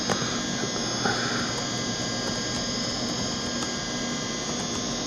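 Steady electrical mains hum, with a few faint clicks of a computer keyboard in the first couple of seconds.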